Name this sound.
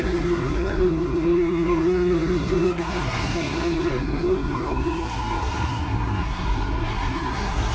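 motorcycle engine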